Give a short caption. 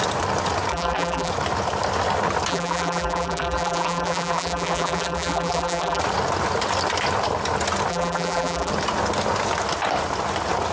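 Fire crackling: a steady soft hiss with many small crackles and a few louder pops scattered through.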